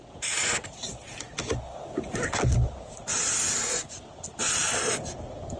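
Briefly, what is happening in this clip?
Sharpie permanent marker drawn across paper in short, quick strokes.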